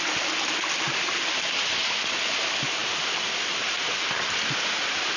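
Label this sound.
stream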